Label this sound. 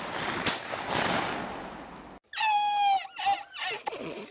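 shotgun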